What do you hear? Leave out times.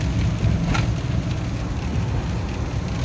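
Inside a moving car's cabin: a steady low engine hum under road noise from tyres on a wet road.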